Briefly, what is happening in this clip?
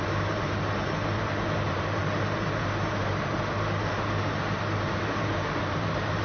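AM class electric multiple unit's onboard equipment running, heard inside the passenger car as a steady low hum with an even whirring noise while the train powers up for service.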